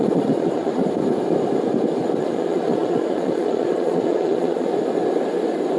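Forge fire with its air blast running steadily, a dense rushing noise as a steel cable billet heats for forge welding.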